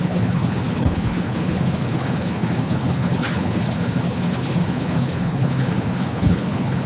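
Coloured pencil scratching and rubbing on paper as an area of a drawing is coloured in, over a low steady hum.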